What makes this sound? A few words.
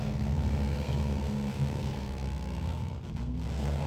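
car engine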